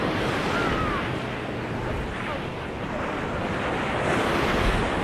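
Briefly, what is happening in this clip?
Small Mediterranean waves breaking and washing up the sand, a continuous surf wash that swells and eases as each wave comes in.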